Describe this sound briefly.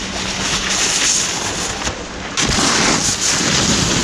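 Wind buffeting the microphone in gusts, a rough hiss that swells and fades several times.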